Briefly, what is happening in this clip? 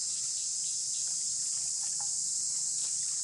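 Steady high-pitched insect chorus, with short crisp snaps scattered through it from a water buffalo tearing and chewing grass, and a low steady hum underneath.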